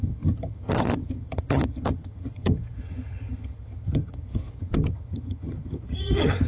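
Sharp clicks and rattles of a toolbox lid's metal latch and release cable being handled. Near the end a short zip that falls in pitch, as a zip tie is pulled tight to hold the shortened cable end in place.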